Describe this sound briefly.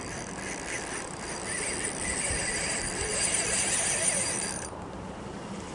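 Fishing reel running under load as a hooked pike pulls on the line.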